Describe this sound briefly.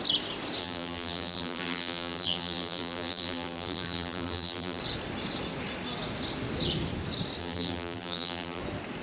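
Outdoor ambience with a steady low rumble.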